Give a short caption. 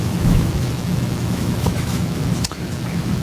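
Courtroom microphone feed carrying a steady low rumble and hum with static, plus a few faint clicks. It is the fault noise of the courtroom mics.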